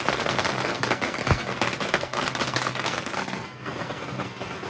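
Chinese string firecrackers going off in a dense, rapid crackle of overlapping bangs, which cuts off suddenly about three and a half seconds in.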